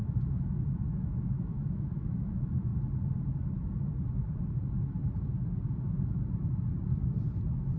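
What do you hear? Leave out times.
Steady low rumble of road and tyre noise heard inside the cabin of a 2021 BMW 530i xDrive cruising at highway speed.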